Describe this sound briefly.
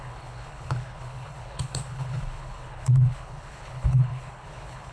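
Computer mouse and keyboard clicks while working in 3D software: a handful of separate clicks.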